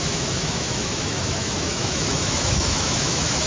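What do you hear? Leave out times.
Steady rushing outdoor noise.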